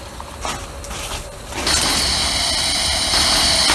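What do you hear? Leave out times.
Live-steam Gauge 1 J65 tank locomotive hissing steam steadily.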